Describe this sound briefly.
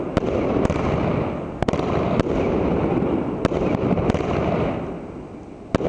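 New Year's Eve fireworks: about nine sharp bangs from aerial shells bursting, spaced unevenly, over a continuous rumbling crackle of further bursts.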